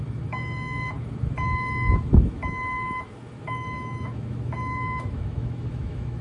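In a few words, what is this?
backup alarm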